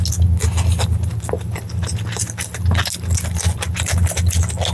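Close-up eating sounds of people eating chicken biryani by hand: scattered soft clicks of chewing, lip smacking and fingers working the rice, busier in the second half, over a steady low hum.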